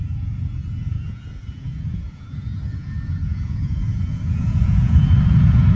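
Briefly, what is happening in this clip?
Gulfstream G280's twin Honeywell AS907 turbofan engines running with a low rumble and a whine that rises in pitch.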